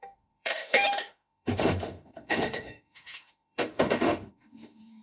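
Metal cooking pot scraped and knocked with a spoon as stewed kale is served out of it. There are about five short clattering scrapes and clinks, the loudest a sharp knock about a second in.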